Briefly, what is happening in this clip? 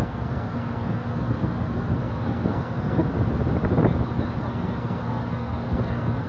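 Passenger ferry's engines running with a steady low drone.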